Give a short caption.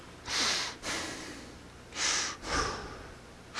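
A man breathing close to a microphone fitted with a foam cover to cut breath noise.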